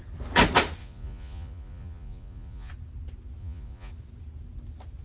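Fabric of a dress being handled: one short, louder rustle under half a second in, then a few faint soft rustles and ticks against quiet room tone.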